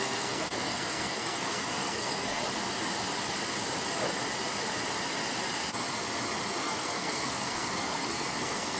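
Steady rush of a jet turbine with thin, high whining tones, holding an even level throughout.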